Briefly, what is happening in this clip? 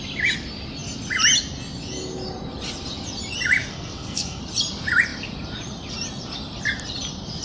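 Wild birds chirping and calling.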